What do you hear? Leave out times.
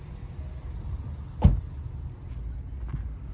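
Steady low rumble.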